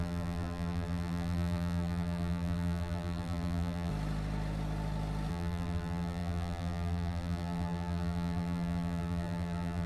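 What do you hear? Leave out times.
Massey Ferguson 185 tractor on crawler tracks, its four-cylinder diesel engine running steadily as it works through a flooded paddy field.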